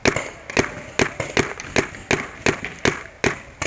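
Paintball marker firing shot after shot at an even pace, about two to three sharp pops a second.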